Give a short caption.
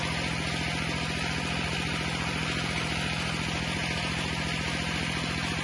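Large-capacity peanut-shell grinding mill running steadily under its engine while milling shells, a constant mechanical drone with a rapid, even beat.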